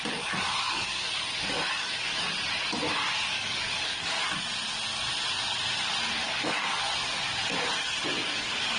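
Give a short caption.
Chicken gizzards frying in a pan with a little freshly added oil.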